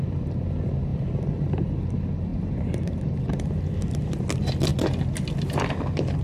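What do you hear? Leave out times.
Seaside ambience at a rocky breakwater: a steady low rumble with scattered light clicks and taps.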